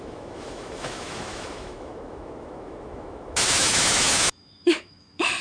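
A burst of TV-style static: a loud, even hiss about a second long that starts about three and a half seconds in and cuts off suddenly. Before it there is low background noise, and after it two short faint sounds.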